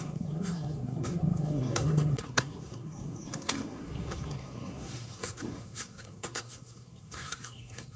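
Hands working in loose garden soil and brushing ginger stems and leaves while planting small ginger seed pieces: scattered rustles, scrapes and light clicks. A low steady hum runs through the first two and a half seconds, then stops.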